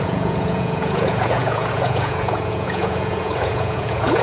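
Electric kayak motor running at full speed with a steady hum, drawing about 8.5 amps.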